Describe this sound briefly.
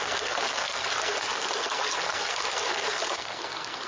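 Mountain stream running over rocks.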